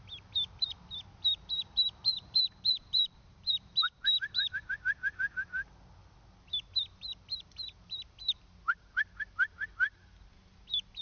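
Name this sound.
duckling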